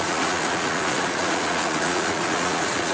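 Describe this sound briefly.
Large horizontal spline and pinion gear hobber running under power: a steady mechanical rumble and rattle with a thin high whine.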